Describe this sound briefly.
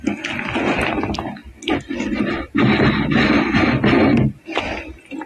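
Handling noises of a wristwatch on a bench.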